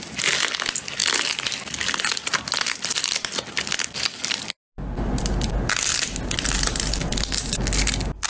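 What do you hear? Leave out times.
Crunchy, crackly slime being squeezed and pressed between the fingers, making dense crackling and popping.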